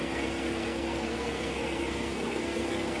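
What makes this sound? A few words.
vehicle engine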